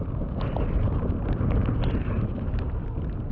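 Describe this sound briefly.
Mountain bike descending a wet dirt trail at speed: wind rumbling on the microphone over tyre noise, with frequent sharp clicks and rattles from the bike over rough ground.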